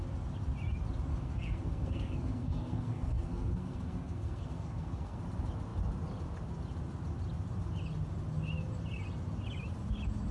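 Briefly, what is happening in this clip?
Wind rumbling on the microphone.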